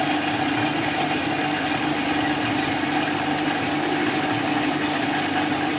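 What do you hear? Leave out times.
Aquarium pump running with a steady hum under a faint even hiss of moving water.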